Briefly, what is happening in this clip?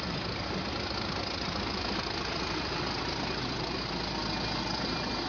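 LMS Black 5 steam locomotive No 45212 chuffing as it pulls away with its train, the exhaust beats quickening and blending into a steady rush as it draws off.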